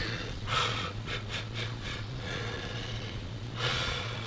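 A man breathing hard through his nose and mouth, with loud noisy breaths about a second in and again near the end. A few light clicks and a steady low hum run underneath.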